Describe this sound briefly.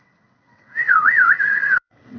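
A series of seven long whistled notes.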